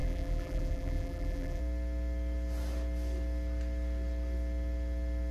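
Steady electrical mains hum: a low, even drone with fainter steady overtones above it. A faint brief rustle comes about two and a half seconds in.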